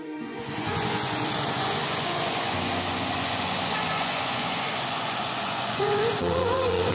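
Corded electric drill running steadily, boring through a tractor's sheet-metal fender, with a steady hiss and a faint high whine.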